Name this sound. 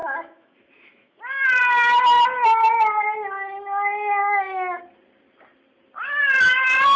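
cat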